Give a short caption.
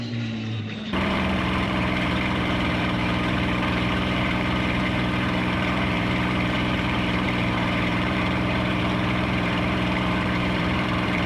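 Supermarine Spitfire's Rolls-Royce Merlin V12 passing by, its pitch falling.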